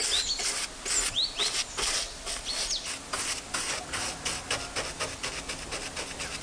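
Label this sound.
paintbrush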